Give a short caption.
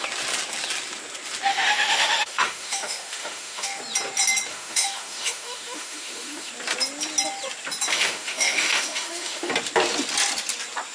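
Scattered rustling and knocks with occasional farm-animal calls.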